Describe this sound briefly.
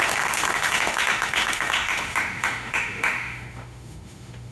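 Small audience applauding.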